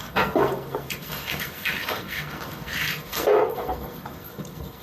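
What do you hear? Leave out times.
Firewood being loaded into a wood stove: a series of wooden knocks and clunks.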